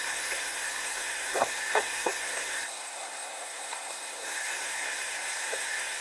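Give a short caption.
Metal lathe turning a bar for a model engine cylinder head, with a steady motor and spindle whine.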